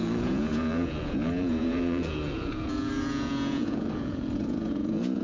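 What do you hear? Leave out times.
Dirt bike engine revving up and dropping back again and again as it rides a trail.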